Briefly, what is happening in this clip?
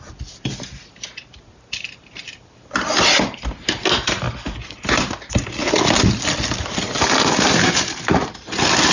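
Plastic shrink-wrap being torn and crinkled off a cardboard trading-card hobby box. Light handling knocks come first.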